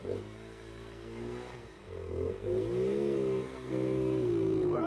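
Small single-cylinder four-stroke engine of a Monkey-bike-style mini motorbike running. It runs steadily at first, is revved up and eased off about two seconds in, then is revved again and held high near the end.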